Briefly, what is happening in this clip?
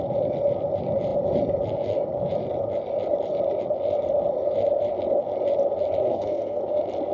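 Steady rolling noise of wheels on an asphalt path, picked up by an action camera inside its case.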